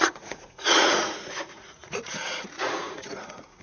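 Handling noise from latex balloons being picked up and moved: a sharp click just after the start, then several bursts of rustling, the strongest about a second in.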